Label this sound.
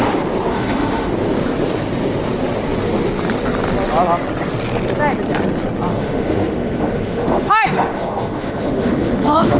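shouting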